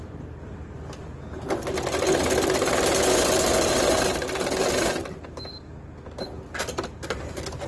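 Janome electric sewing machine stitching a short seam across a fabric corner. It starts about one and a half seconds in, runs steadily at speed for about three and a half seconds, then stops. A few light clicks follow as the piece is handled.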